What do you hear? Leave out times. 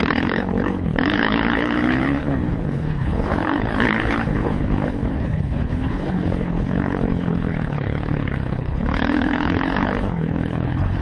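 Dirt bike engine ridden hard, heard from the rider's helmet: its pitch climbs and drops again and again as the throttle opens and closes through the gears.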